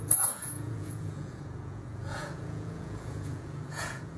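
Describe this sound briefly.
Heavy steel exercise chain clanking and rattling against the floor.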